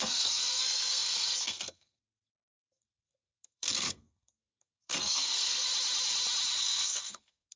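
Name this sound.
starter motor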